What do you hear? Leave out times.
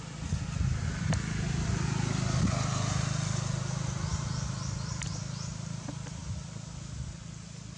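A motor vehicle passing.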